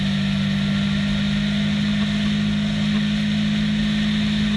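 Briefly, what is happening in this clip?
Motorcycle engine running at steady cruising speed, with wind and road noise rushing past.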